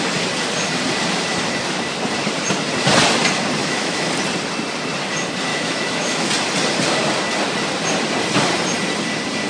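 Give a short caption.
Autorack freight cars of a BNSF train rolling past close by: a steady rumble of steel wheels on rail with a thin, steady high squeal. A few sharp knocks stand out.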